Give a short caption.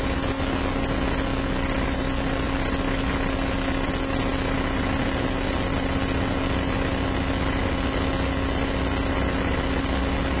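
A steady hum and hiss of background noise with no speech, holding a constant pitch throughout.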